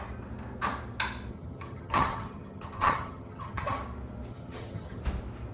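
Kitchen utensils being handled at a counter: about half a dozen short clicks and clinks, spread irregularly over a few seconds.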